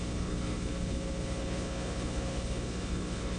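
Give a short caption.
Steady electrical mains hum, a low buzz with its evenly spaced overtones, over a light hiss, unchanging throughout.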